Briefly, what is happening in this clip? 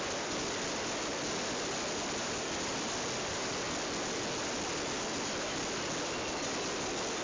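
A long firecracker chain (Böllerkette) going off.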